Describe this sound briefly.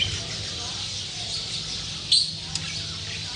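A cage of budgerigars chattering: many short, sharp chirps and warbling calls, over a steady low hum.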